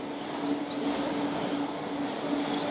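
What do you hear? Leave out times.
Busy exhibition-hall din with a steady droning hum through most of it and faint high squeaks now and then.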